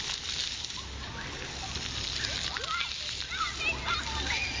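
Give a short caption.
Ground-level fountain jets spraying up and splashing steadily onto wet paving.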